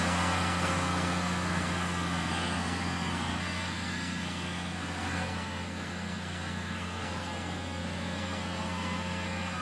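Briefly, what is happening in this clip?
Case IH Puma 180 CVX tractor's six-cylinder diesel engine running steadily while pulling a Lemken Saphir 7 seed drill through tilled soil.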